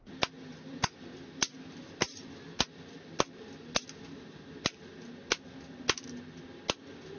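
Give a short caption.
Spring-powered bolt-action airsoft rifle, a Snow Wolf replica of the Mauser Kar98k, shooting 6 mm BBs at a drinks can target.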